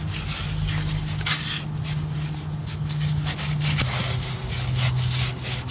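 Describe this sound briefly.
A gloved hand pressing and smearing wet mud into the joints between stone slabs, with irregular rubbing and scraping of mud and grit on stone, sealing the inside of a stone oven. A low steady hum runs underneath.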